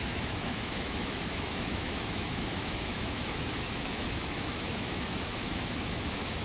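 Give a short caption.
Steady rushing of a rain-swollen stream in monsoon flood.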